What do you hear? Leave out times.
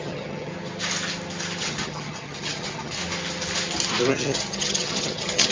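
A steady machine hum made of several even tones.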